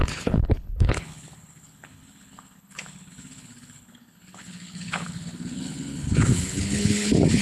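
Polaris Sportsman 90 ATV engine running out on the track, faint at first, then growing louder from about five seconds in as the quad comes nearer, ending in a steady drone. A few knocks and rustles of handling noise on the microphone in the first second.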